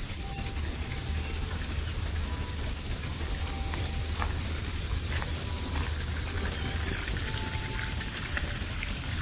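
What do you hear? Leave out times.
Steady, high-pitched drone of insects singing in chorus.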